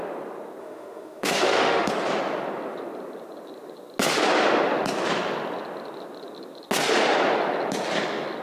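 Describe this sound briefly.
Devastator 500-gram fireworks cake firing shot after shot.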